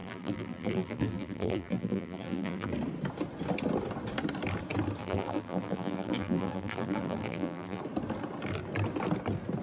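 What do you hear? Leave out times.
Marbles rolling and rattling along corrugated cardboard marble-run chutes, a continuous rumble broken by many irregular clicks and knocks as they bump the cardboard walls and drop between levels.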